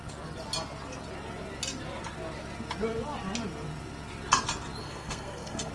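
Scattered light clicks and knocks of objects being handled, over a steady low hum, with faint voices behind. The sharpest click comes about four and a half seconds in.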